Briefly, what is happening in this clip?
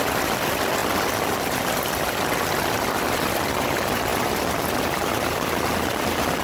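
Heavy rain falling steadily on grass and on the greenhouse's corrugated roof and plastic panels, with a downspout pouring a stream of rainwater into a plastic barrel.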